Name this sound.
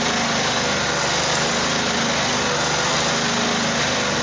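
lawn mower engine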